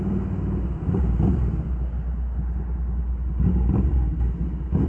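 Ducati Scrambler Icon's air-cooled L-twin engine running steadily while under way, heard as a low rumble together with road noise.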